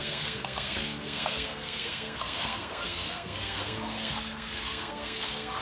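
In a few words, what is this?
slushie machine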